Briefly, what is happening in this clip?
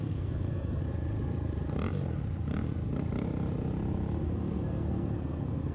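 Dirt bike engine running steadily under way on a rough dirt track, with a few short knocks over the bumps.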